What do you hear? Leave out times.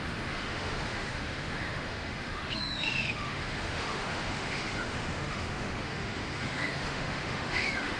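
Beach ambience: steady surf with many short bird calls over it.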